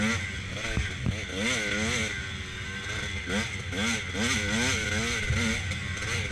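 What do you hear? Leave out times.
KTM dirt bike engine revving up and down under way on a trail, its pitch rising and falling again and again with the throttle and gear changes.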